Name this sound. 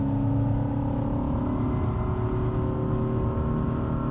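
outboard motor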